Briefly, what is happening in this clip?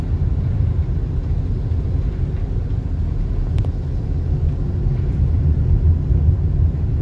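Steady low rumble of a GMC box van's engine and tyres, heard from inside the cab while driving on a snow-covered road.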